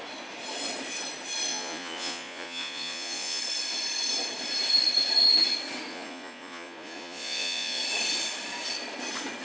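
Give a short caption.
SBB double-deck passenger train moving along curved station tracks, its wheels squealing against the rails in repeated high-pitched bouts over a steady low running hum.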